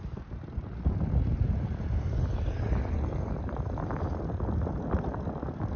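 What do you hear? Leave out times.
Wind buffeting the microphone while riding.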